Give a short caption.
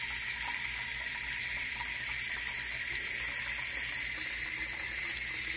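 Water from a sink tap running steadily into the clear plastic water tank of a Philco PAS19B robot vacuum-mop, filling it.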